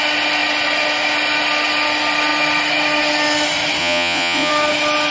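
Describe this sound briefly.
CNC router with twin 4.5 kW water-cooled spindles carving a relief into an MDF panel. The spindle runs at a steady pitch under the hiss of the bit cutting, and the hiss brightens and dulls a few times as the toolpath changes.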